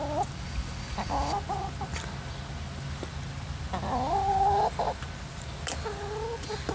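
Chickens making the repeated 'buk-buk' clucking call in about four short bouts of quick notes. A sharp click about two-thirds of the way in, over a steady low rumble.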